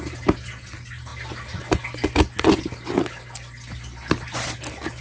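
Small scissors working at a cardboard mailer, with irregular clicks, snips and handling knocks and one louder knock about two and a half seconds in.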